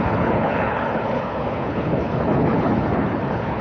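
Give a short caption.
Four-engine Airbus A340 jet engines running at low taxi thrust: a steady jet hum and whine with a low drone underneath.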